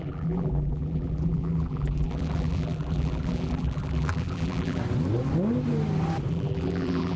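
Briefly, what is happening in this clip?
Maserati GranTurismo's 4.3-litre V8 running loudly at low speed.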